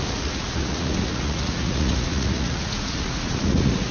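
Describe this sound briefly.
Steady rain with rolling thunder.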